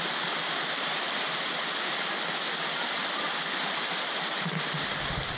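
Creek water rushing steadily over a rock shelf and small rapids. Some low thumps and rumble come in near the end.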